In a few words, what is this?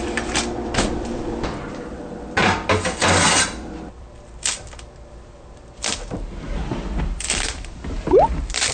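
pizza crust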